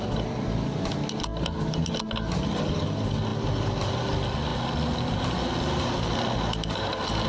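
Steady low rumble of traffic and road noise, with a few sharp clicks and rattles about one and a half seconds in and again near the end.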